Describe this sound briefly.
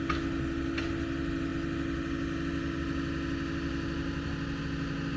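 John Deere 210G excavator's diesel engine running steadily at a constant speed.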